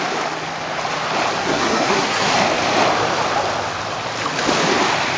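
Small waves washing up on the shore in a steady surf wash that swells a little in the middle, with wind buffeting the microphone.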